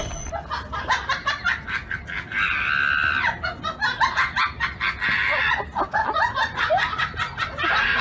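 People laughing hard in rapid bursts, with high-pitched shrieks.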